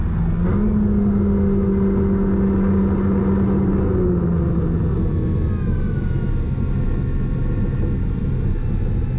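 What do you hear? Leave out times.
Electric motor and propeller of a radio-controlled Carbon-Z Cessna 150 float plane running in flight, heard from a camera on board. The pitch steps up and down several times as the throttle changes.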